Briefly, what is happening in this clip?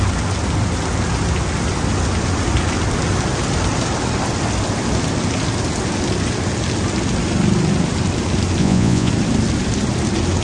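Heavy rain falling steadily: an even hiss of drops hitting surfaces.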